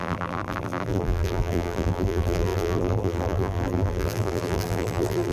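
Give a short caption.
Wind buffeting the microphone of a rider on an open moving vehicle, a dense rushing rumble with road and engine noise beneath.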